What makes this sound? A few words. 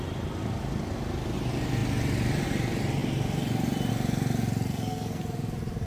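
motorbike traffic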